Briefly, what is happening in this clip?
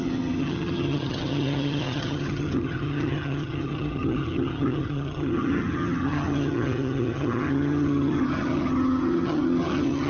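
Dirt bike engine being ridden hard, revving up and dropping back again and again as the rider works the throttle and gears.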